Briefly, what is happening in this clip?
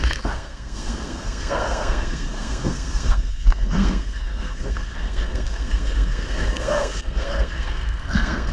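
Water splashing and gurgling around a surfboard being paddled through chop, heard close to a nose-mounted camera, over a steady low rumble.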